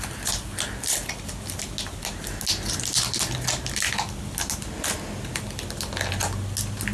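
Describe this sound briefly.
Wrapper of an individually wrapped chewy sweet being crinkled and torn open by hand, a faint run of irregular crackles and clicks.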